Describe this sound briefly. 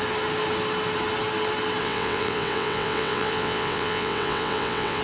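Carpet extraction vacuum running steadily, with a steady whine, pulling rinse water out of the carpet and pad through a hand extractor tool held flat on the carpet.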